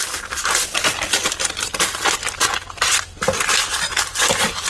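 Parchment paper crinkling and rustling as hands press and pinch shut a soft, floured log of rolled dough, in many short irregular crackles.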